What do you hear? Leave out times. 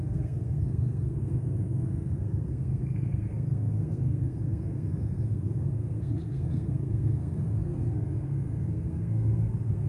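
Lakeside outdoor ambience: a steady low rumble, with a few faint high chirps.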